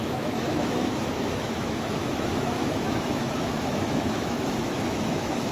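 Fast mountain stream rushing and splashing over boulders: a steady, loud rush of white water.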